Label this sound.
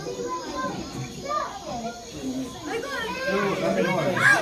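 children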